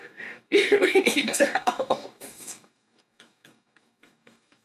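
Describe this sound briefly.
A person coughing in two fits.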